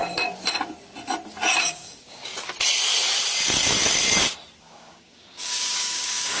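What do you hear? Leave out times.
Metalworking at a bench vise: sharp clinks and knocks of small steel parts, between stretches of a steady machine whine.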